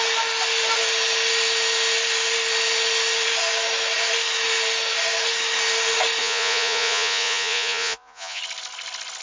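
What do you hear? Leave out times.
Festool Rotex RO 150 sander sanding a wooden knife handle: a steady motor whine under the rasp of the disc on wood.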